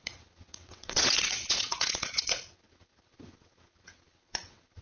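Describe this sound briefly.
The sealing film being peeled off a prepackaged communion cup to free the wafer: a few small clicks.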